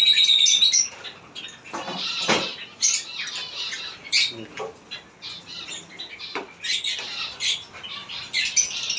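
Caged lovebirds calling: a loud continuous high call cuts off about half a second in, then scattered short chirps and squawks, with a few knocks among them.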